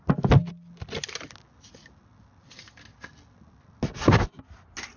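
Handling noise: a handful of short rustles and scrapes, with the loudest about four seconds in, as the camera and paper sketch are moved about.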